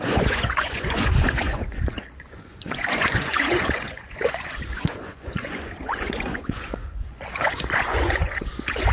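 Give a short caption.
Rubber waders wading through shallow reedy water.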